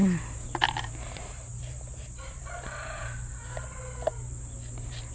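A sharp knock, then faint chicken calls, over a steady high insect drone.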